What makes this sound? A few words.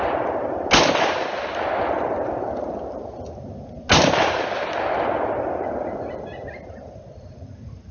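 rifle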